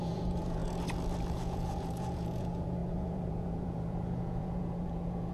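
An engine running steadily with an even low hum, with a couple of faint clicks early on.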